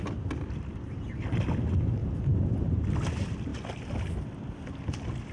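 A hooked sea bass thrashing at the surface beside the boat, splashing in several short bursts, over a steady rumble of wind on the microphone.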